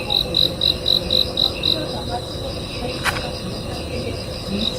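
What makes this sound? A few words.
cricket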